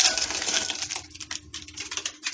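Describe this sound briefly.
Thin plastic biscuit wrappers crinkling and tearing as they are opened by hand, with biscuits clattering into a glass bowl. A steady low hum runs underneath.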